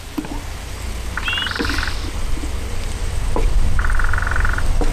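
Frogs calling: two rapid, pulsed croaking trills, each under a second long, about one and a half seconds in and again about four seconds in. A few sharp knocks from a wooden spatula on the metal wok are heard between them.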